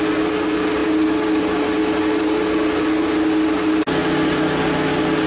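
Fire engines running steadily at the scene, a constant droning hum with a short break about three and a half seconds in, after which a similar engine drone carries on.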